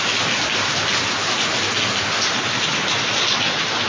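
Heavy rain falling steadily, with the patter of many drops splashing on hard surfaces.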